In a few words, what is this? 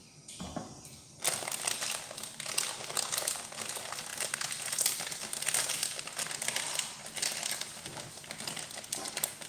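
plastic bag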